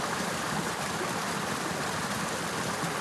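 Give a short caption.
Running water in an icy river with icicles, a steady, even rush of flowing water that doesn't change.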